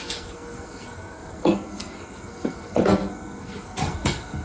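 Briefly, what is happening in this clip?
A few short knocks and clunks, like things being handled or set down, over quiet room tone.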